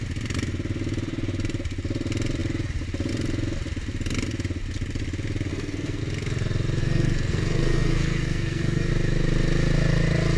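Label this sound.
ATV engine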